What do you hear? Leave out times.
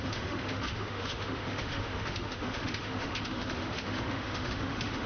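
Big old horizontal diesel engine with heavy flywheels (a desi 'double engine') running steadily under load, driving a tubewell water pump by a flat belt, with a rapid even beat over a low hum.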